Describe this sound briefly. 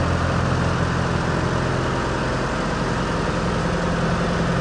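John Deere 2750 tractor's diesel engine idling steadily.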